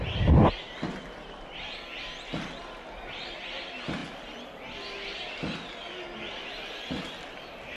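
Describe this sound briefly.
Football stadium crowd noise, a steady murmur of voices and shouts, broken by scattered sharp thuds of the ball being kicked.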